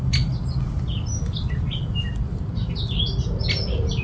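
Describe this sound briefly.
A songbird singing: scattered high chirps.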